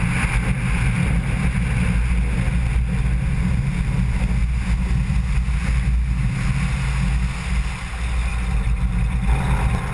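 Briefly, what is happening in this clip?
Maule M4 floatplane's piston engine and propeller running, with air rushing over the wing-tip camera during the low approach over water.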